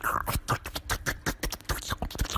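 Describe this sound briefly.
Small dog chewing and crunching a slice of watermelon up close.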